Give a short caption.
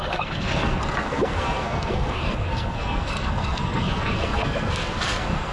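Wind buffeting the microphone and sea water sloshing around a kayak.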